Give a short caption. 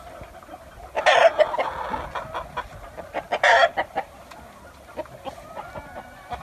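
Gamefowl roosters crowing.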